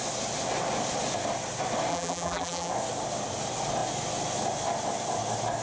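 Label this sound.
air nozzle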